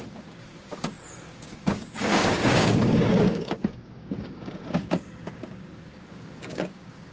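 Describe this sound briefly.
A flat-screen TV's plastic back panel being turned and shifted on a concrete slab: irregular knocks and clicks with several longer scraping slides of plastic on concrete.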